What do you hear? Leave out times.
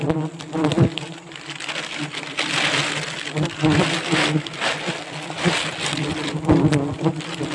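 A swarm of bees from the just-raided nest buzzing close around in a steady low drone, with the crackle and rustle of woven plastic sacks being handled.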